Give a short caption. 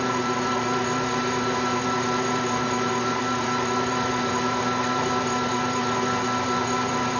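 Metal lathe running steadily, its drive giving an even whine of several steady tones, while a diamond-shaped insert takes a slow-feed turning cut on a metal part.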